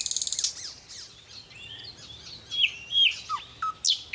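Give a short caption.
Nightingale singing: a run of varied phrases of sharp chirps and whistled slides that build into fast rattling trills, with short pauses between phrases.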